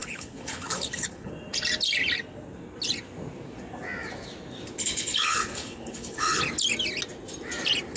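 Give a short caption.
Budgerigars chirping at close range.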